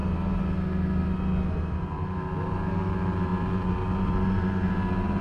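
Yamaha Inviter snowmobile's small two-stroke engine running at a steady trail-cruising speed, its note dipping briefly about one and a half seconds in.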